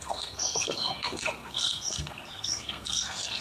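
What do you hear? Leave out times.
Close-up chewing and lip-smacking of people eating rice and curry with their fingers.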